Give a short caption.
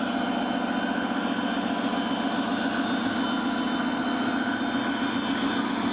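O scale three-rail model train running, heard from on board: a steady, loud rolling rumble and hum of its wheels on the track and its motor.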